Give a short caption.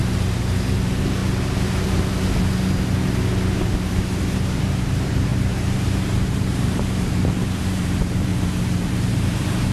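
Tow boat's engine running steadily under load as it pulls a wakeboarder, over the rush of its wake and wind on the microphone.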